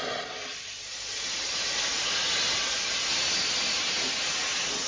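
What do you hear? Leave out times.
Narrow-gauge steam tram locomotive hissing loudly with escaping steam.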